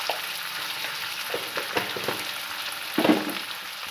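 Sliced onions and tomato sizzling in hot oil in a steel wok, with a few light clicks and one louder knock about three seconds in.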